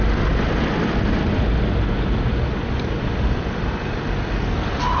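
Steady street and traffic ambience: a low rumble with a hiss over it. A brief high tone comes in near the end.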